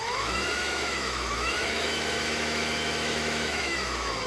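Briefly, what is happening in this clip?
895 DC motor running a saw blade arbor and drill chuck through a toothed timing belt: a whine that rises as it spins up, holds speed.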